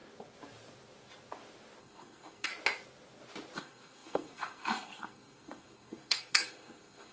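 A baby flailing on a padded plastic changing mat: soft rubs and knocks, with two quick pairs of sharper clacks.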